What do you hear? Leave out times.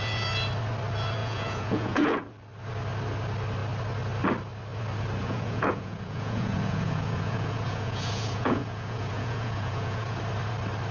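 A steady low machine hum throughout.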